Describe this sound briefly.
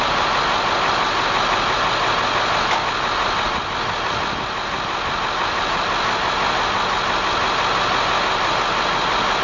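Caterpillar 3126 diesel engine of a 2000 Ford F650 bucket truck running steadily, powering the boom's hydraulics.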